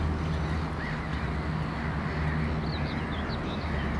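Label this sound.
diesel locomotive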